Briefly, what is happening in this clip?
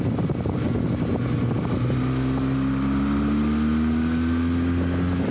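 Benelli TRK 502 X's parallel-twin engine running while riding, its pitch rising and falling several times with the throttle, with wind noise on the microphone.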